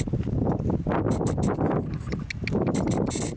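Hoofbeats of a horse cantering on grass, a run of short sharp strikes over a constant low rumble.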